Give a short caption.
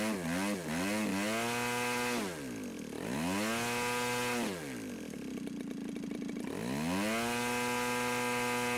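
CRRC Pro GP50R 50cc single-cylinder two-stroke gas engine turning a Mejzlik 22x8 propeller on a test stand.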